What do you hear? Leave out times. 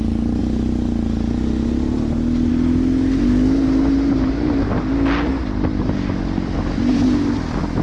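BMW R 1150 GS Adventure's flat-twin boxer engine running steadily at riding speed, its pitch wavering slightly with the throttle, heard from the bike itself. Wind buffets the microphone, and there are frequent small knocks and rattles from riding over rough dirt.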